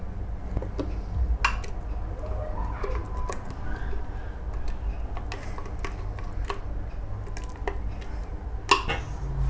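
Silicone spatula scraping and knocking against a stainless steel mixing bowl as banana paste is added to whipped cream: a handful of scattered light knocks and clicks, over a low steady hum.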